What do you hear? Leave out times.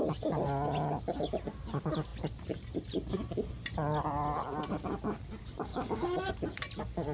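Tringjyrshe (Kosovo tricolour) chickens clucking and pecking, with many short taps throughout.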